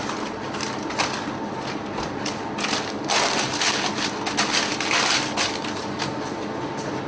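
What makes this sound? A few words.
baking paper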